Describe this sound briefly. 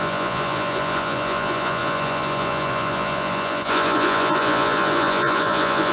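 Milling machine spindle turning a boring head as it bores out a hole: a steady machine hum with several steady tones.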